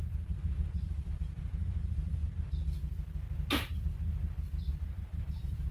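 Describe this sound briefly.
Soft broom sweeping a tiled floor, faint over a steady low rumble.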